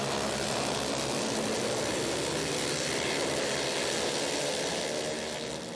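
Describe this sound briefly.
A pack of flat track racing motorcycles running at full throttle around a dirt oval.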